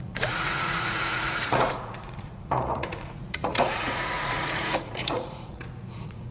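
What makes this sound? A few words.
cordless drill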